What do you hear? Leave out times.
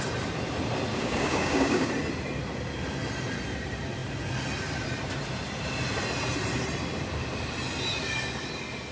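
Freight train cars rolling past with wheel squeal over the rumble of the wheels.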